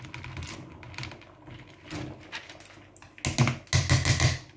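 Rice sliding out of a plastic strainer bowl into a stainless steel pot of coconut-milk sauce with a soft patter, then a quick run of knocks as the strainer is knocked against the pot rim to shake out the last grains.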